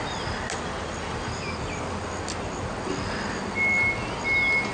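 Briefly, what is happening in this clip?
Outdoor ambience with birds chirping over a steady hiss.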